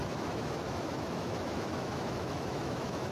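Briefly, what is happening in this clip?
Waterfall pouring into a pool, a steady, loud rush of water.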